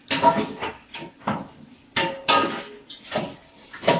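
Metal spoon clinking and scraping against a stainless steel bowl, repeatedly.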